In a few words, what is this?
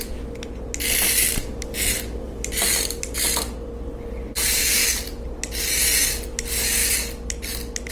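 RC toy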